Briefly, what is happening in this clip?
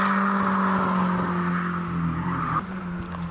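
BMW E21 drifting: the engine is held at steady high revs while the tyres squeal in long slides.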